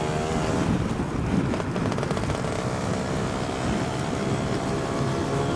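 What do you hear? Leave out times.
Lambretta two-stroke scooter engine under way.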